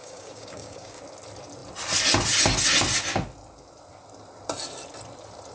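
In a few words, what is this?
frying pan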